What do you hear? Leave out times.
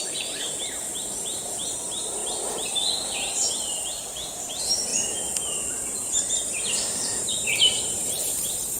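Wild birds chirping and calling on and off, with several short runs of quick repeated notes, over a steady faint high hiss.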